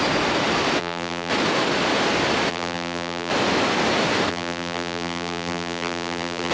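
Steady, even rush of falling water from the Tiger Fall waterfall.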